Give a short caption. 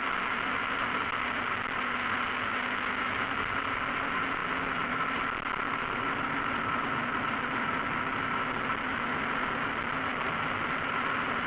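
Mazda MX-5 race car's four-cylinder engine running under racing load, heard from inside the stripped cabin together with wind and road noise.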